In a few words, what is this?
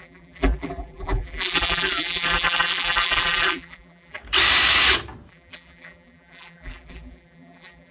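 electric drill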